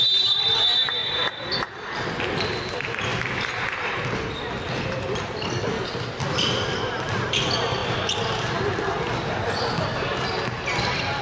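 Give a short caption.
Basketball game in a gymnasium: a basketball bouncing on the hardwood floor and sneakers giving short high squeaks, over players' shouts and chatter echoing in the hall.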